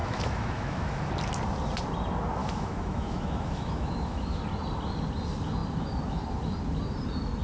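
Outdoor ambience: a steady low rumble, a few sharp clicks in the first three seconds, and a faint high chirping that starts about three seconds in.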